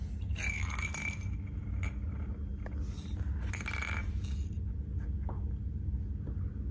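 A small hard plastic cap clattering and skittering across a ceramic tile floor as a cat bats at it, in a few short rattling bursts with a faint ring, the loudest about three and a half seconds in, then a few light ticks.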